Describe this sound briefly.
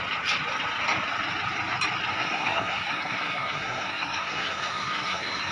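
Engine idling steadily, with a few sharp metallic knocks.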